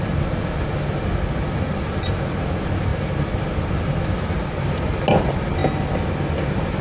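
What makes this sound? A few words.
glass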